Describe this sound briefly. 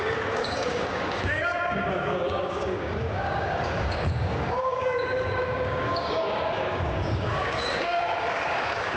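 Game sound in a basketball gym: a basketball bouncing on the hardwood, sneakers squeaking in short high chirps, and players and spectators calling out, all echoing in a large hall.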